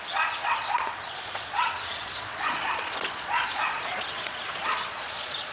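A dog barking repeatedly, about once or twice a second, with two sharp clicks about one second and three seconds in.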